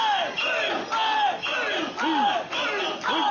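Mikoshi bearers shouting a rhythmic carrying chant in unison, about two shouts a second, each call falling in pitch.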